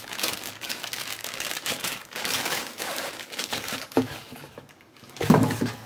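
Clear plastic packaging bag crinkling and rustling as a fabric drawstring backpack is pulled out of it, then a louder bump about five and a half seconds in.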